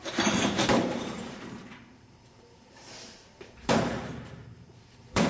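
Three loud, sharp crashes, about a second in, near four seconds and near five and a half seconds, each trailing off in a long echo. A shorter rush of noise leads into the first.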